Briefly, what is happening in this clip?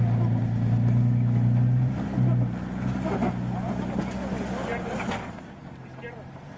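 Jeep Cherokee XJ engine working under load at low revs as it crawls up a rock ledge, the throttle rising and falling in steps.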